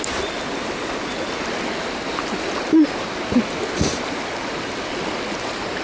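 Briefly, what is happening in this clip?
Fast-flowing river water rushing steadily.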